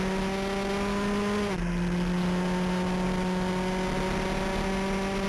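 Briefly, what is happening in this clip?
Skip Barber open-wheel race car's engine, heard loud from the cockpit, pulling through the gears.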